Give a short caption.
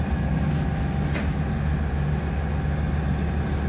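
Steady machinery hum and noise of a steel fabrication shop, with a few faint steady whining tones. It grows louder.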